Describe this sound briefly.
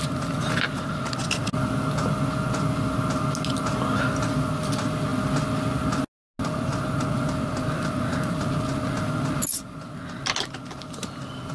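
A workshop machine's motor hums steadily with a held tone.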